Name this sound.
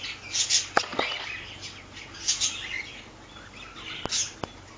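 budgie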